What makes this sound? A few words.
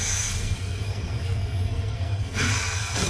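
steam locomotive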